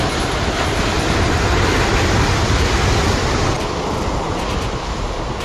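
Sea surf and wind buffeting the microphone: a steady rushing noise, heaviest in the low end, easing slightly about four seconds in.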